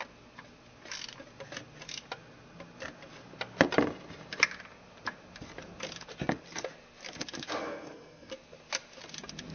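Hand socket ratchet clicking in irregular short runs as the new serpentine belt tensioner's mounting bolts are snugged down, with light metallic clinks of the socket on the bolts.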